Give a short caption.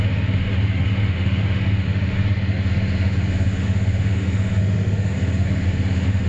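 John Deere combine running steadily under load while its pickup header feeds in a barley windrow: a steady low hum of engine and machinery.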